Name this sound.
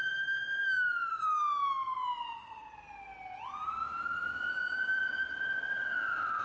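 siren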